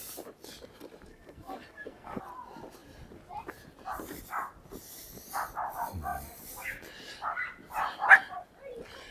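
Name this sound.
dog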